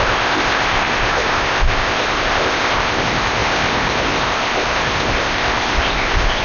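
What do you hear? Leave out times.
Steady rushing of flowing water, like a shallow river running over rocks.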